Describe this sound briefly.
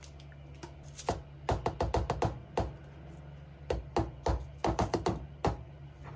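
Kitchen tongs clacking and knocking against a glass jar as blocks of tofu are dropped in, a long run of irregular clicks and knocks.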